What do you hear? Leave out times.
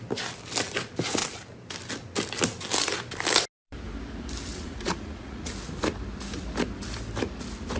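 Hands squishing and stretching airy cotton slime, making crinkly, crackling sounds that build into rapid sharp snaps and pops.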